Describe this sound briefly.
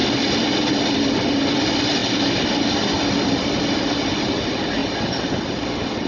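Emirates Boeing 777's twin jet engines running at taxi power as the aircraft taxis and turns: a steady rushing whine made of several high tones.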